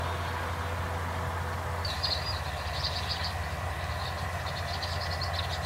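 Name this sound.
insects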